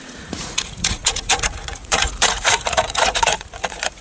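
An irregular run of sharp clicks and knocks, densest from about a half to three and a half seconds in, then thinning out.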